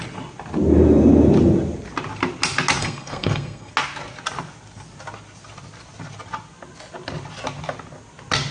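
Plastic laptop case being handled and pried open: a rough scraping shuffle about a second in, then scattered sharp clicks as the Toshiba laptop's plastic palmrest clips are popped loose with a pry tool.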